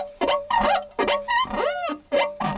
Glass /window cleaning
Foley of a dry window/glass door being cleaned, made with a finger rubbing the surface.
Mic: Schoeps C-MIT 5
cleaning, close, glass, window